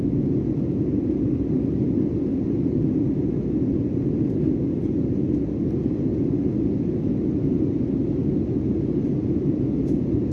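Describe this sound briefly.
Steady cabin noise of an Airbus A320-family airliner in the climb after takeoff: the even, low rumble of its jet engines and the air rushing past the fuselage, unchanging throughout.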